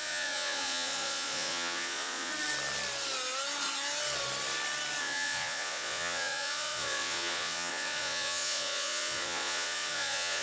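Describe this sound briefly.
Nitro glow engine of an Outrage Velocity radio-controlled helicopter running hard through aerobatic flight, its pitch wavering up and down as the load changes.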